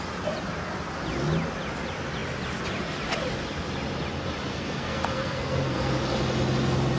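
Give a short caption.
Vehicles driving through a flooded street, tyres hissing through standing water and throwing spray.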